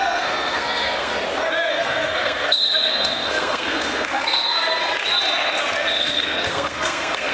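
Voices calling out in an echoing gym during a wrestling bout, over thuds and brief high squeaks from the wrestlers scrambling on the mat.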